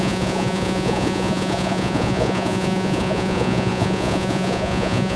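Steady machine hum of a sugar-pack conveyor line and automatic baling machine running, with several steady tones over a constant mechanical noise.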